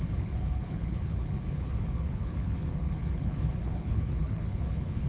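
Steady low rumble of cabin noise inside a Boeing 777-300ER on final approach: airflow over the airframe and the GE90-115B turbofans at approach power, with a few faint steady tones above the rumble.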